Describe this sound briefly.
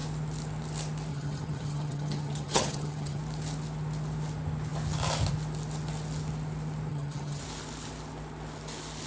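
Shiny metallic gift-wrap paper crinkling and tearing as a present is unwrapped by hand, in a handful of short, sharp rustles, with softer rustling in between.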